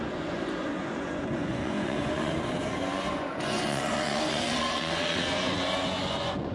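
A large outdoor crowd talking, mixed with a procession band playing held notes.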